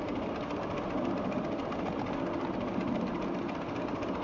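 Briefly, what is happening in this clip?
Miniature 7.5-inch gauge railroad train running along the track: a steady rumbling running noise with no breaks.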